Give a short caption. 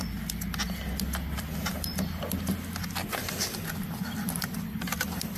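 Scissors cutting through a pizza, with scattered short snips and clicks of the blades at irregular intervals over a low, steady hum.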